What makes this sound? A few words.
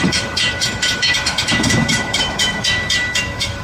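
crossing bell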